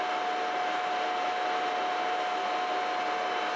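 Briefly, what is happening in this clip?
Dainichi DLG-8 engine lathe running without cutting, giving a steady whine.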